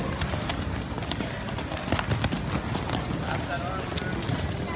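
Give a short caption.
Wrestling shoes stepping and shuffling on the mats as many wrestlers move in stance, giving quick irregular footfalls and a few short squeaks.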